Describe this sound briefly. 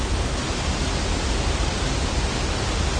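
Water rushing steadily over a river weir waterfall and through the rocky riverbed below, a loud, even, unchanging rush with a deep low rumble.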